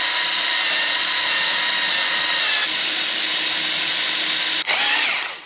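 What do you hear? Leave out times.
Light clicking as 3D-printed plastic wheels are stacked onto a bolt.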